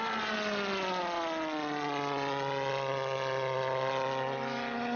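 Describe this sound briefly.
High-speed radio-controlled jet model flying fast passes. Its engine gives a loud, steady, high-pitched tone that rises and dips slowly.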